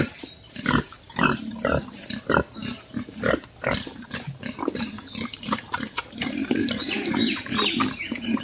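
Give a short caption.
A pig eating from a feed bowl: repeated short chewing and slurping clicks.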